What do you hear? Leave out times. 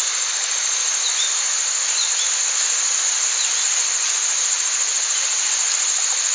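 A chorus of insects trilling steadily at a high pitch.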